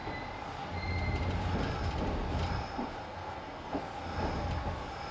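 Kintetsu 1010 series electric train running, a steady rolling noise with a low rumble that swells about half a second in. Brief high wheel squeals come several times.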